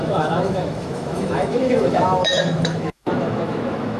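Indistinct voices of people talking in a room, with a brief high-pitched clink about two and a half seconds in. The sound drops out for a split second just after three seconds, where the shot changes.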